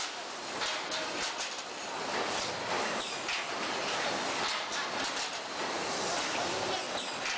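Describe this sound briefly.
Automatic copper tube straightening and cutting machine running, a continuous metallic clatter with frequent sharp clicks as cut copper tube pieces drop down sheet-metal chutes into metal trays.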